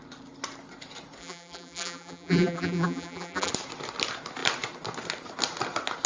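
Packaging of a scent sample crinkling and rustling in the hands as it is handled and opened, in irregular bursts that grow busier in the second half. A short hum of voice breaks in about halfway through.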